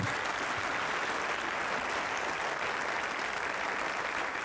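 Studio audience applauding steadily, the clapping starting abruptly at once.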